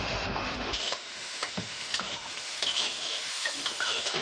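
For about a second, industrial sewing machines whir steadily, then cut off abruptly. Several woks of vegetables follow, stir-fried at once: the food sizzles while metal spatulas scrape and clank against the woks.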